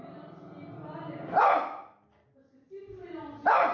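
Miniature pinscher growling low and steadily for about a second and a half, then letting out a sharp bark; after a short pause it gives a brief whine and barks again near the end.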